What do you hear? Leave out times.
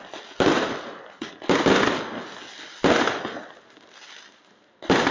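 Aerial fireworks going off in a steady barrage.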